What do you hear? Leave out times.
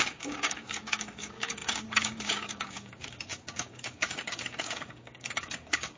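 Hydraulic floor jack being pumped to lift a motorcycle sidecar.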